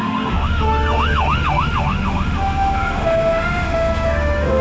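A siren yelping in fast rising-and-falling sweeps, about three a second, fading out after about three seconds. A deep low drone starts about half a second in, and steady held tones come in as the siren fades.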